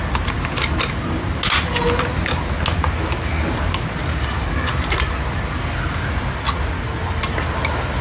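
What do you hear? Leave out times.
Small clicks and taps of alligator-clip leads being pressed onto battery contacts, with a few sharper snaps.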